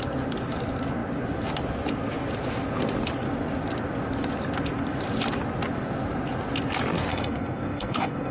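Thin control wires being handled and pulled inside a generator's control panel: scattered small clicks and rustles, a cluster of louder clicks near the end, over a steady low background hum.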